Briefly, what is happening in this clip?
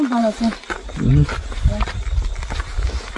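Soft, quiet speech, a few short murmured phrases.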